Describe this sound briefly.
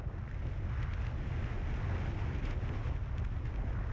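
Wind buffeting the microphone while skiing downhill at speed, a loud steady rumble, over the hiss of skis carving on snow that swells and fades through the turns.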